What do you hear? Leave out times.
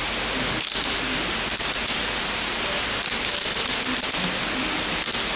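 Homemade stylus pressing wedge marks into a soft clay tablet: a series of light, sharp clicks and ticks at irregular intervals.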